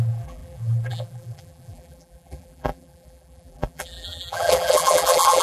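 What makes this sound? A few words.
printer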